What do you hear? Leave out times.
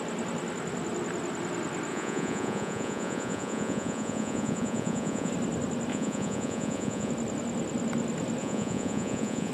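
Amtrak GE P42DC diesel locomotive standing at the platform with its engine running.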